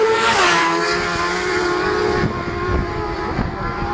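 Racing motorcycle engines on a road course at full throttle: a high engine note that drops in pitch about half a second in, then holds steady.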